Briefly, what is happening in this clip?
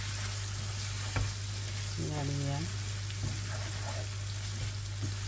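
Masala and pieces of baim (spiny eel) fish sizzling in an aluminium pan while a wooden spatula stirs them, with a couple of sharp knocks of the spatula against the pan. Under it runs a steady low hum.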